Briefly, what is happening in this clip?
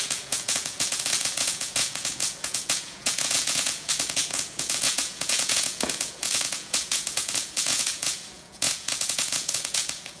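Firecrackers going off in a long, dense run of rapid sharp pops.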